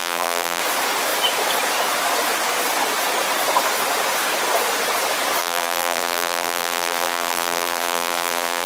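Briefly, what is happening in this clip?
Steady rushing noise, like running water.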